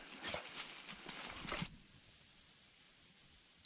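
Rustling and footsteps in long grass, then, about two seconds in, one long steady blast on a high-pitched gundog whistle, held level for over two seconds and cut off sharply.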